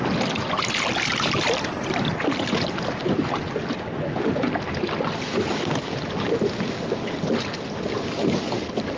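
Choppy river water lapping and slapping against a small boat's hull, with wind buffeting the microphone.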